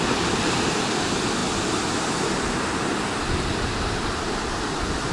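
Sea surf breaking on a sandy beach: a steady, continuous wash of waves.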